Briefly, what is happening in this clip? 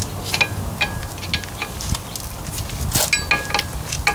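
Metal-on-metal hammer taps on a screwdriver levering the grease cap off a car's wheel hub, in quick runs of ringing strikes.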